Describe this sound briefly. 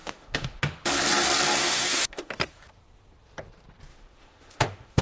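Car interior trim being pried off with a plastic trim tool.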